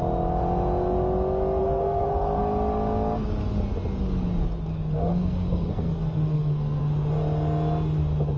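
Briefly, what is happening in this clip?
Alpine A110 GT's turbocharged four-cylinder engine heard from inside the cabin, driven hard on track: three long pulls whose note rises steadily, each cut off sharply as the throttle is lifted, with short bursts of engine note in between, over a steady road and tyre drone.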